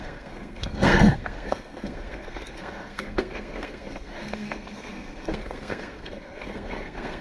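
Mountain bike ridden over a dirt and leaf-covered singletrack: steady tyre and trail noise with light rattles and ticks from the bike, and wind on the microphone. A louder rush of noise comes about a second in.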